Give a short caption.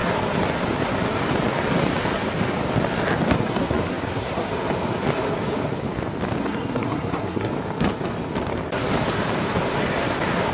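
Steady, loud rushing noise of a carrier flight deck during launch operations: F/A-18 Super Hornet jet engines running at high power, mixed with wind on the microphone.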